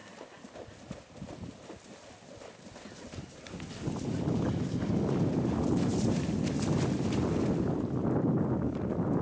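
Horse's hooves splashing through a shallow water jump and striking the ground as it canters out. About four seconds in, a much louder low rushing noise takes over.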